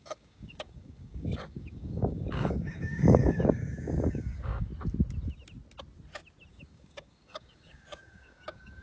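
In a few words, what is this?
chicken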